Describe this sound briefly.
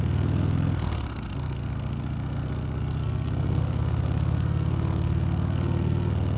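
Harley-Davidson Sport Glide's Milwaukee-Eight V-twin under way.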